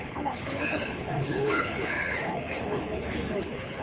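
Background chatter of several people's voices, quieter than the nearby narration, in short overlapping snatches.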